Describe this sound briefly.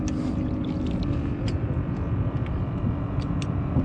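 A boat's motor running steadily: a low rumble with a steady hum over it, and scattered light clicks and knocks.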